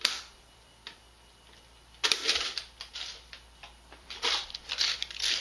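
Clicks and clatter of a 75-round Chinese-style AK drum magazine being taken off the rifle and handled. A sharp click comes first, then a louder run of clacks about two seconds in, then several shorter rattling clatters.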